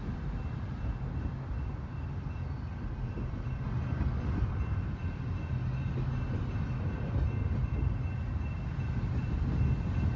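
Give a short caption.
Double-stack container well cars of a freight train rolling past.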